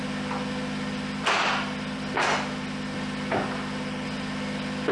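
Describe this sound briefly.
Kubota BX23s compact tractor's three-cylinder diesel idling steadily.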